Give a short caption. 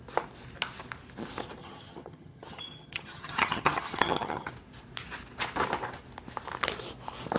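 Sketchbook paper and phone handling.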